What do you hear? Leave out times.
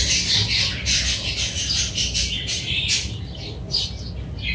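Small birds chirping repeatedly in short calls, over a faint steady hum.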